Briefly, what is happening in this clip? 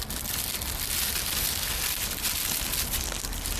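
Paper wrapper crinkling and rustling as food is unwrapped by hand.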